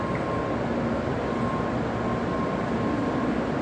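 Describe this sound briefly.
Shinkansen train noise on a station platform: a steady rumble that grows gradually louder, with a faint steady tone running through it.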